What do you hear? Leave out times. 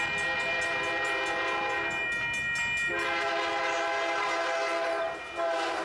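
Union Pacific locomotive's air horn sounding several long blasts as the train approaches and passes, the pitch dropping as it goes by, over the rumble of the train.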